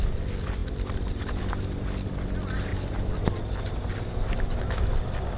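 Insects chirring steadily in the scrub at dusk: a continuous high-pitched, finely pulsing trill, over a low rumble and with a single click a little past the middle.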